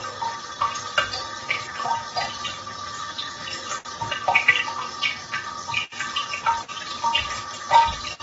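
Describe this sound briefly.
Tabletop ceramic cascading fountain: water trickling from pot to pot and dripping into the bottom basin in a steady, irregular patter of small drips, with a faint steady tone underneath.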